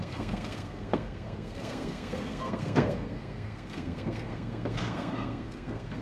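Freight cars, a hopper and a caboose, rolling slowly along the rails: a steady rumble with a few sharp clanks and knocks, the loudest about two and a half seconds in.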